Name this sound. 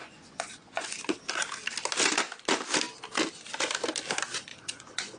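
battery charger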